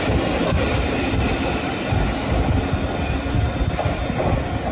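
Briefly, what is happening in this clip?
Eizan Railway 'Hiei' electric railcar running away along the track.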